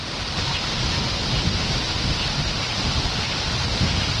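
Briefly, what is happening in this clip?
Steady, high-pitched hiss of outdoor background noise.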